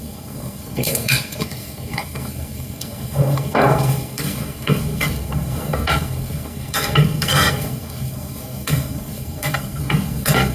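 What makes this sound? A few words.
spatula on pan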